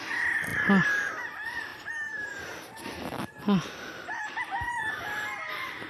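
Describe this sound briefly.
Roosters crowing.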